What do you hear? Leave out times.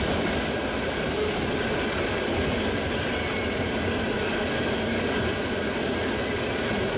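Railroad cars rolling past on steel rails: a steady, loud noise of wheels on track with faint squealing tones.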